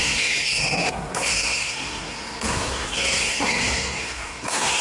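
Badminton doubles rally: rackets strike the shuttlecock with sharp cracks several times, the loudest near the end, and shoes squeak on the court between the shots.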